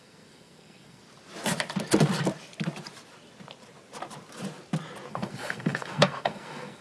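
German Shorthaired Pointer pawing and snapping at the water from a wooden dock: after a quiet start, an irregular run of taps, claw clicks and small splashes, loudest about one and a half seconds in.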